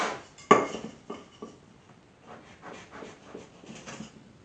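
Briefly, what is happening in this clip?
A wooden straightedge scraping and knocking across soft clay and the rim of a plaster tile mold, striking off the excess clay.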